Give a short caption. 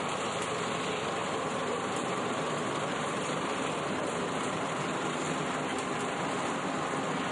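Steady din of olive oil mill machinery running, an even dense mechanical noise.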